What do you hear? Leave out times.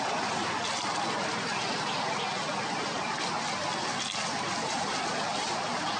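Steady outdoor background noise with a few brief sharp clicks or rustles.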